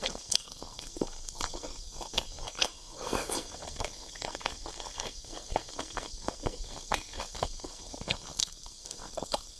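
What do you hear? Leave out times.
Chewing of slippery wide flat noodles in chili oil: a steady, irregular run of wet mouth clicks and smacks.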